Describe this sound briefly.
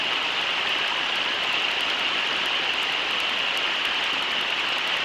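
Steady rushing of river water running over shallow riffles, an even hiss with no breaks.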